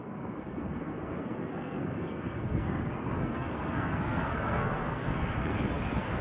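Jet engines of a Boeing 737-700 airliner on final approach with gear down: a steady rushing engine noise that grows louder about three and a half seconds in as the plane nears.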